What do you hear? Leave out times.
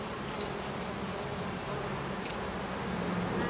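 Honeybees buzzing steadily.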